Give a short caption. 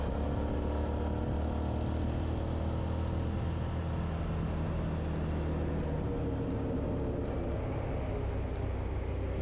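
Suzuki V-Strom 650's V-twin engine running under way on the road, its pitch rising and falling gently as the revs change.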